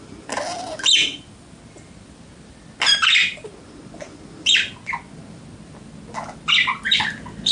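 Budgerigars chirping in short separate calls with pauses between. The loudest call comes about a second in, and a quicker run of chirps follows near the end.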